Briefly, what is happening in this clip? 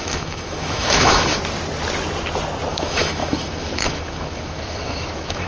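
Fishing rod and spinning reel being worked while jigging.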